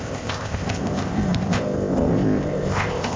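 A motor hums steadily at a constant pitch, with scattered light clicks and rustles over it.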